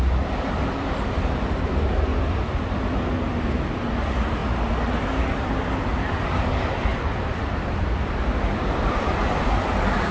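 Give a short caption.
City road traffic on wet roads.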